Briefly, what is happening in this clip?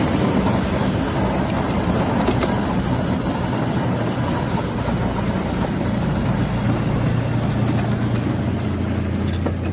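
Two electric power wheelchairs driving over interlocking paving stones: a steady motor and gearbox hum with the wheels rattling on the pavers, and no grinding from the gear reducers, which the owner puts down to their oil.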